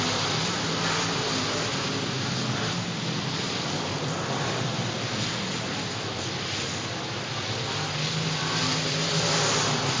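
Field of dirt late model race cars with crate V8 engines running flat out around the track, a steady engine din that grows louder near the end as the pack comes by.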